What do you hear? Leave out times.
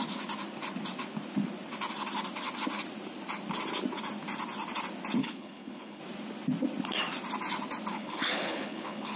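Felt-tip whiteboard marker writing on a sheet of paper: a run of short, scratchy strokes as words are written out letter by letter.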